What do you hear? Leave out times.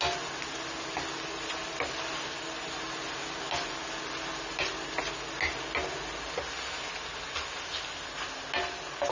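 Mushrooms and mixed vegetables sizzling steadily in butter in a non-stick wok.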